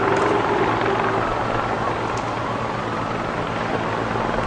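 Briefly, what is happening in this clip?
Helicopter drone, steady.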